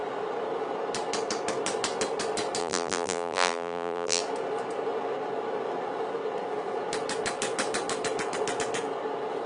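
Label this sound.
hammer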